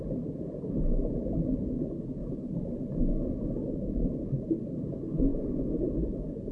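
Underwater sound picked up by an underwater fishing camera lowered through the ice: a muffled, deep rumble and gurgle with nothing high-pitched in it, swelling louder now and then.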